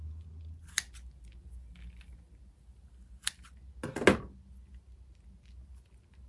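Scissors snipping through a thick slime coated in crumbly powder: a few sharp snips, the loudest about four seconds in.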